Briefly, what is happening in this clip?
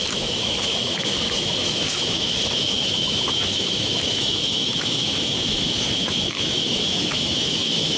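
Steady, high-pitched insect chorus droning without a break, with scattered light clicks over it.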